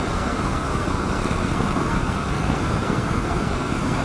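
Steady rush of wind and engine noise from a Kawasaki KLR650 single-cylinder motorcycle cruising along a road, with wind on the microphone.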